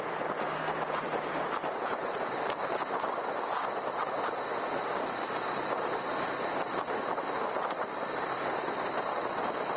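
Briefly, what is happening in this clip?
Motorcycle ride at steady road speed: wind rushing over the microphone, with the bike's engine running evenly underneath.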